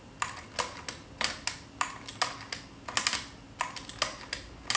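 Automatic cassette deck mechanism clicking sharply and irregularly, about fifteen clicks, as its solenoid is worked and the programming wheel shifts the heads and levers from play toward rewind.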